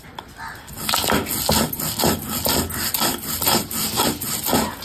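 Stone roller (nora) grinding fried pumpkin seeds and onion on a flat grinding stone (shil), with a rasping, scraping sound in repeated strokes about two a second. The loudest stroke comes about a second in. The paste is being ground wet with onion juice and no water.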